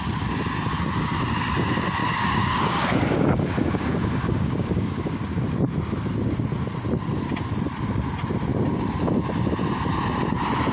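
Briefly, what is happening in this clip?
Wind buffeting the microphone of a camera carried on a moving bicycle, a dense, steady low rumble.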